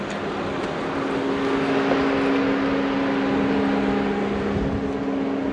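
A vehicle engine idling: a steady mechanical hum of a few held low tones over an even hiss.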